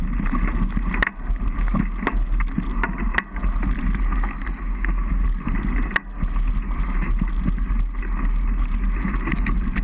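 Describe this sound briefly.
Wind rushing over an action camera and mountain bike tyres rolling over a dirt trail, a steady rumble broken by sharp knocks and rattles as the bike goes over bumps.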